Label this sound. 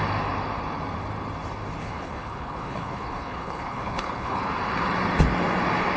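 car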